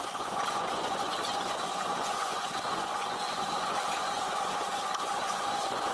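Steady rush of wind and water on a racing yacht sailing hard through spray, with a few constant tones running through the noise.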